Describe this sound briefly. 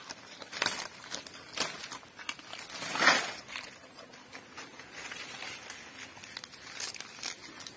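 A goat feeding on fresh leafy branches: irregular rustling, crackling and tearing of leaves as they are pulled and chewed.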